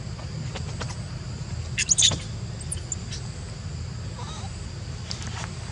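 A steady low rumble, with a brief cluster of sharp, high-pitched clicks about two seconds in, the loudest moment.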